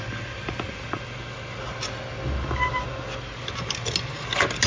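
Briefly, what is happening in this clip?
Graphics card being handled and pushed into a motherboard PCIe slot: scattered small clicks.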